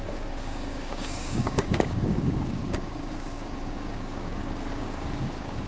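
Subaru Legacy 2.0GT spec.B's turbocharged flat-four (boxer) engine idling steadily, heard at the exhaust tailpipes. A few sharp knocks come about one and a half seconds in, with one more shortly after.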